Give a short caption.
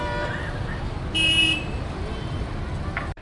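Busy street traffic with vehicle horns honking.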